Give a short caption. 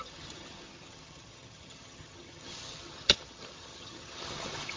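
Scattered sharp knocks and clacks of stone on stone, at irregular intervals, as a small sledgehammer strikes and breaks rocks and loose stones are handled.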